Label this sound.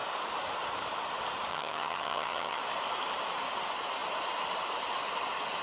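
stream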